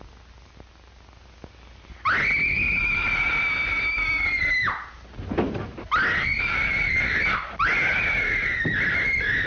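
A young girl screaming: three long, high, held screams, the first starting a little over one and a half seconds in, the last two close together.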